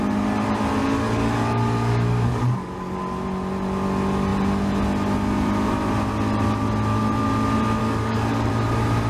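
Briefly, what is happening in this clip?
Caterham Seven race car's 1.6-litre Ford Sigma four-cylinder engine at racing revs, heard onboard with wind rush.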